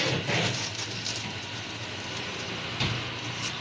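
Small kitchen knife cutting watermelon flesh on a plate, with a sharp knock about half a second in and a softer one about three seconds in, over a low steady hum.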